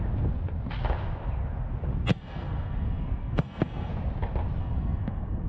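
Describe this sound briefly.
Aerial firework shells bursting.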